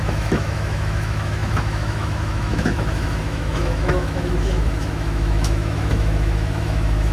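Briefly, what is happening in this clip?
Ship's diesel engine-room machinery running with a steady low hum, heard inside the engine room.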